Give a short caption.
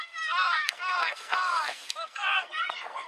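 Voices calling out across an open sports field during a youth soccer game: short shouts from players and spectators, none close enough to make out words.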